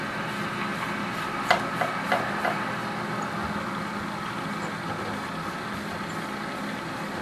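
A cat's paws tapping lightly on a computer screen and desk: four quick taps about one and a half seconds in, over a steady low hum.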